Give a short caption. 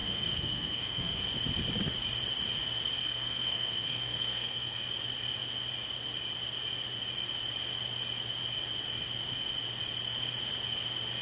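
Steady night chorus of crickets and other insects, a continuous high trill.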